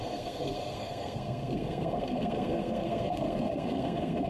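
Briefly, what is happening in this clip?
Scuba diver breathing through a regulator underwater.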